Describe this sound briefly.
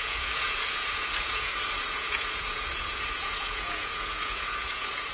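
Oil sizzling steadily in a pressure cooker as crushed ginger is fried, with a few light clicks of utensils against the glass bowl and the pot.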